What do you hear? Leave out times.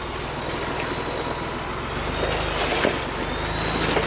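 A 2021 Ford Bronco's 2.7 L twin-turbo EcoBoost V6 running at low speed as the truck crawls over rocks.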